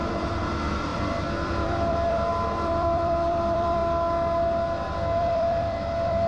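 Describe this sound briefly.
Kuba TK03 motorcycle's small air-cooled single-cylinder engine, upgraded from 50 cc to 200 cc, running steadily at idle with a steady whine over it.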